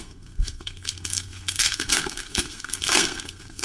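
A trading-card pack's wrapper being torn open and crinkled by hand, in a quick run of crackles with the loudest rips near the middle and about three seconds in.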